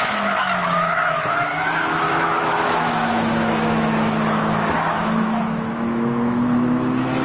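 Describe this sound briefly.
Several road cars cornering on a race circuit one after another: engine notes falling and rising in pitch as they brake into and accelerate out of the turn, with tyres squealing through the corner.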